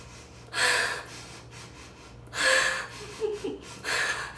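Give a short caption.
A woman sob-breathing.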